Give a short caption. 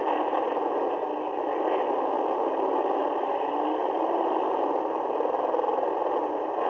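Demolition derby car's engine running with clatter and rattling, heard from inside the car and sounding thin, with no deep bass.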